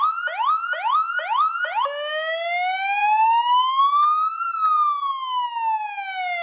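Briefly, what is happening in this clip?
MATCC 12 V 100 W car siren speaker, loud, stepped through its tones from the handheld controller.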